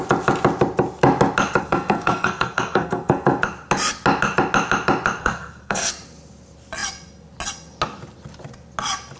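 Knife chopping garlic on a thick wooden butcher block: a fast, even run of knocks, about seven a second, stopping about five and a half seconds in. After that come a few scattered scrapes and taps as the blade gathers the minced garlic.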